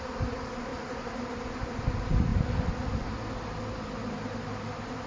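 Steady hum of a honey bee swarm, many bees buzzing in flight as the swarm moves into a bait hive. A brief low rumble comes about two seconds in.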